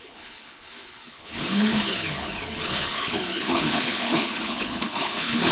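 Handheld electric drill running, starting about one and a half seconds in, its motor pitch rising and falling as it drills into the incubator's metal frame, with a high whine for about a second and a half.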